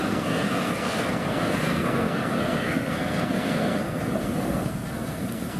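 A tube packed with about 50,000 matchsticks burning as a jet, blasting flame and sparks out of its end with a loud, steady rushing noise like a small jet engine. The higher part of the rush eases a little near the end.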